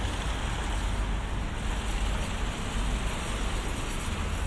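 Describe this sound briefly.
Street traffic: a steady low rumble of passing vehicles.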